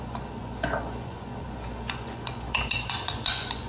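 Metal spoon clinking and scraping against a ceramic bowl and baking dish while spooning a thick paste into the dish. A couple of faint taps at first, then a quick run of sharp clinks in the second half.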